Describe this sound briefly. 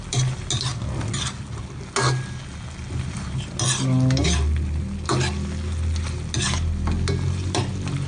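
A metal spoon stirring pork belly adobo in a metal wok.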